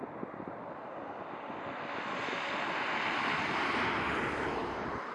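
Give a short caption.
Jet airliner's engines as it flies past.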